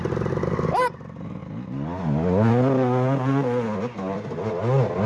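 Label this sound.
dirt bike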